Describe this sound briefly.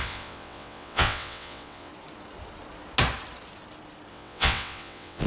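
Four sharp, irregularly spaced chopping blows into the base of a standing beech sapling, each a crisp knock on green wood.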